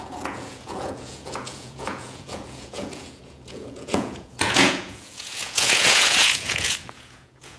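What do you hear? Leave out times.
Scissors cutting through a paper sewing pattern.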